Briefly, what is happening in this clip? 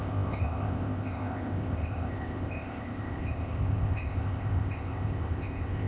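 Diesel train at close range: the locomotive's engine runs with a steady low drone, with short bursts of air hissing.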